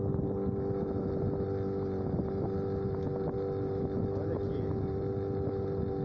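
Small outboard motor running steadily under way, an even drone.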